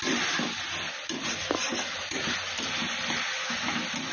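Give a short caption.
Ginger-garlic-chilli-cumin paste sizzling loudly in hot oil in an iron kadai while a metal spatula stirs and scrapes the pan.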